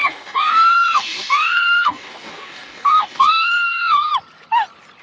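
A woman's high-pitched shrieks, about six in two runs with a pause of nearly a second between, in excitement at a fish splashing at the surface in front of her.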